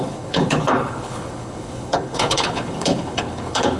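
Hand ratchet clicking in short runs as the coilover shock's mounting bolt is tightened: one run about half a second in, and more from about two seconds in.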